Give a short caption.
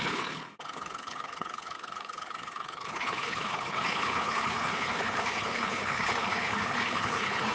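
Massey Ferguson 240 tractor's three-cylinder diesel engine running hard under load while pulling a heavily loaded trailer.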